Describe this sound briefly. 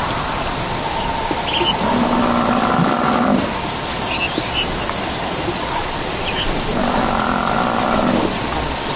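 African buffalo bellowing in distress as lions pull it down.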